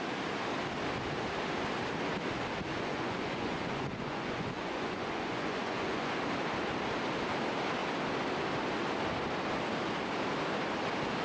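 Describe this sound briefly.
Glacial mountain stream rushing over rocks, a loud, steady rush of water.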